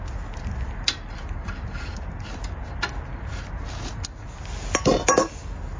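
Metal tongs clinking against a perforated metal steamer basket as chestnuts are turned over the fire, a few sharp clicks, then a louder ringing metallic clatter about four and a half seconds in. A steady low rumble runs underneath.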